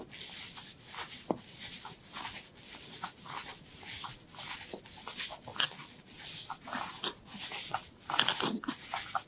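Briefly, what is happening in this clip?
A thin wooden ear pick scraping and rubbing inside the ear canal, heard very close through a small wireless microphone pressed beside the ear.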